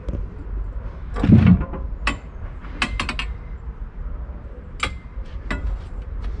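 Metal Bimini frame bars clanking and clicking as they are handled and fitted: a louder knock about a second in, then scattered sharp clicks, including a quick run of them about two and a half seconds in.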